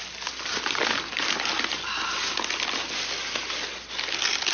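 Brown packing paper and a clear plastic bag crinkling and rustling in the hands as a plant is unwrapped, in irregular crackles.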